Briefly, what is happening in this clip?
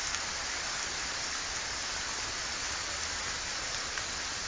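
Steady, even hiss of outdoor background noise with no distinct events in it.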